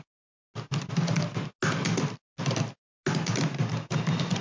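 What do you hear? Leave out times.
Typing on a computer keyboard: quick runs of keystrokes in short bursts with brief pauses between them.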